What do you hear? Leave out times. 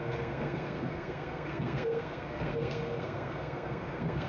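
KiHa 201 series diesel railcar running along the line, heard from on board: a steady running noise with irregular clicks and thumps from the wheels on the track.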